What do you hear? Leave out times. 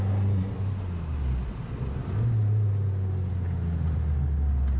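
Fiat 500 Abarth's turbocharged 1.4-litre four-cylinder engine breathing through a titanium exhaust, driven hard: the revs climb and fall again and again as the car accelerates and backs off.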